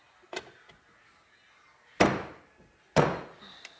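Gearbox shafts being seated into their bearings in a Bajaj Discover engine's aluminium crankcase: a couple of light metal clicks, then two loud knocks about a second apart.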